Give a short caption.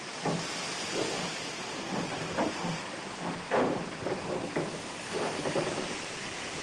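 Steam locomotive hissing steam.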